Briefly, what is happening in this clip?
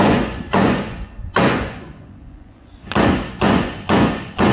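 Claw hammer striking a wooden block laid on a PVC block: about ten sharp knocks in two bursts, three with a pause.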